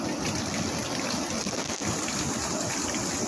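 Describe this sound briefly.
Wind blowing through tree foliage: a steady rushing hiss of leaves.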